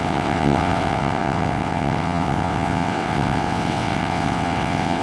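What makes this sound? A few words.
aircraft engine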